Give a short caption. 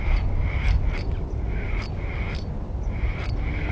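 Low wind rumble on the microphone.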